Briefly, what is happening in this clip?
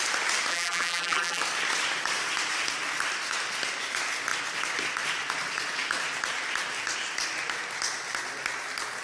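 Audience applauding steadily, with individual claps close by standing out sharply over the general clapping.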